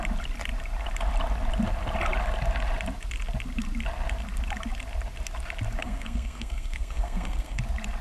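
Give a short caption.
Underwater ambience picked up by a submerged camera among seagrass: a muffled low rumble of moving water with a steady faint hum, and scattered sharp clicks and ticks throughout.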